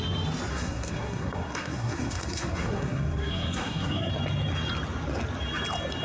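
A steel spoon stirring beef pieces and masala in an aluminium pressure cooker, with irregular clicks and scrapes of the spoon against the pot over a steady low hum. A faint thin high tone sounds twice in the background.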